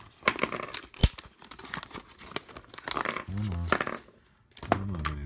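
Clear plastic blister packaging crinkling and crackling as it is handled and pulled apart, with scattered clicks and one sharp knock about half a second in.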